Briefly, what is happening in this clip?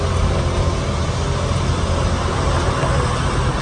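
Loaded heavy truck driving, its engine giving a steady low rumble under road noise.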